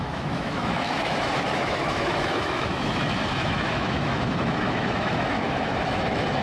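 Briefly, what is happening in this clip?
Wooden roller coaster train running along its track.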